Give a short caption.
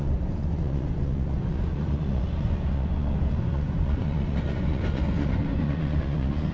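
Car engine idling: a steady low hum that does not change.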